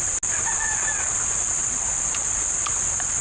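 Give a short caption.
A steady, high-pitched chorus of insects droning without a break.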